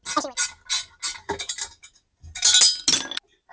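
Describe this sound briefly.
Metal engine parts clinking and knocking as a shorty exhaust header is worked loose from a V8 cylinder head: a run of short sharp clinks.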